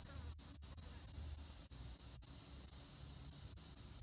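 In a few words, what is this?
buzzing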